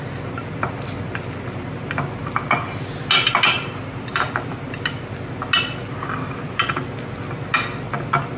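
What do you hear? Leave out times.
Hands pressing and patting shredded hash browns into a glass baking dish.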